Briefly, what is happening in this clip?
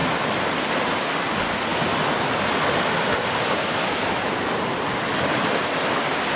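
Ocean surf washing up a sandy beach: a steady hiss of breaking waves and spreading foam.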